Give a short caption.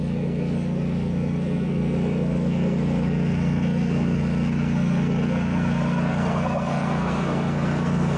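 A small engine running steadily with an even low hum.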